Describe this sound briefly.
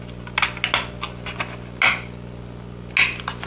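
Plastic propeller guard of a DJI Neo drone being fitted, its latches clicking into their holes: a string of small sharp clicks and taps.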